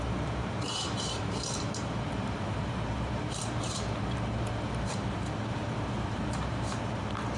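German shepherd puppy eating dry kibble from a stainless steel bowl: scattered crunches and clinks of kibble against the bowl, with a cluster about half a second in and another around three and a half seconds in. A steady low hum runs underneath.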